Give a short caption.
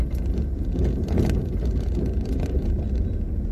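Steady low rumble of engine and road noise heard inside a moving car's cabin.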